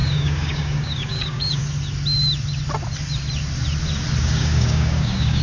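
Chicks peeping over and over, short high peeps coming several half a second in loose clusters. A steady low hum runs underneath.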